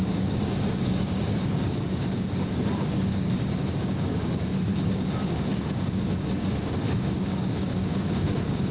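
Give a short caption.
Cabin noise of an Embraer E190 airliner taxiing: a steady hum from its General Electric CF34-10E turbofan engines at taxi power, with a low steady drone and a faint high whine.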